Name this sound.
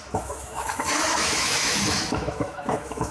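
handling noise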